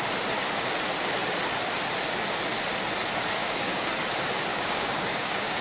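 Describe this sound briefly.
Niagara Falls: a steady, unbroken rush of falling water, even throughout with no changes.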